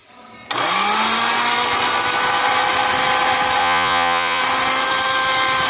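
Electric blender grinding sliced bread into breadcrumbs: the motor switches on about a second in and runs at a steady pitch, then winds down with a falling pitch near the end.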